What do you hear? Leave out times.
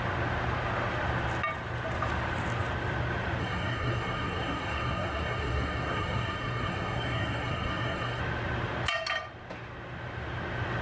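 A spatula and skillet scraping and tapping scrambled eggs onto a glass plate.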